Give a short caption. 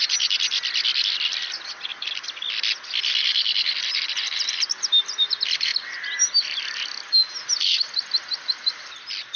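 Sand martins (bank swallows, Riparia riparia) twittering.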